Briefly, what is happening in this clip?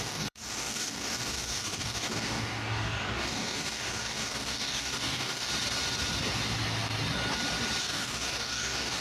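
Truck-mounted concrete boom pump running.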